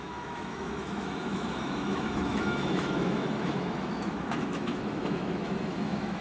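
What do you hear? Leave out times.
Alstom Citadis 302 tram running past close by.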